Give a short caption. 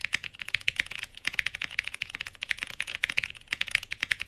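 Fast, steady typing on a mechanical keyboard fitted with lubed Cherry MX Brown switches on an aluminium plate, lubed Staebies stabilizers and Monokei Series 1 keycaps: a dense run of key clacks with a few brief pauses.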